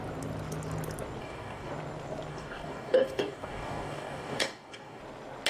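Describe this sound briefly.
Steel ladle clinking against a metal cooking pot while curd is mixed into vegetables.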